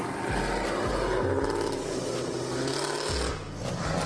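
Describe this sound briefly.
Loud muscle-car exhaust accelerating hard, with the engine note rising in pulls as the cars pull away.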